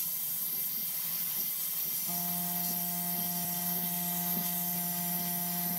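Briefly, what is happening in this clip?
Sandblasting gun hissing steadily inside a blast cabinet as it blasts abrasive over a pressed-steel toy truck part, stripping old paint and rust.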